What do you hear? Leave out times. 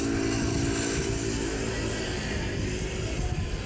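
A motor vehicle's engine going by.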